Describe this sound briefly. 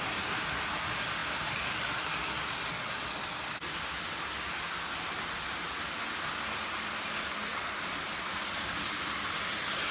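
Model passenger train running along the track.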